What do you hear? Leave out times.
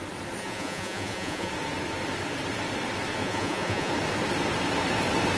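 Class 56 diesel locomotive, with its Ruston-Paxman V16 engine, approaching at the head of a train and growing steadily louder as it nears.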